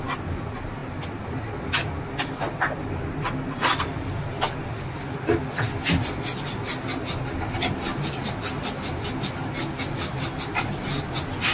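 Sharp clicks and light taps from handling small plastic and circuit-board parts, scattered at first and then quickening to several a second about halfway through, over a low steady hum.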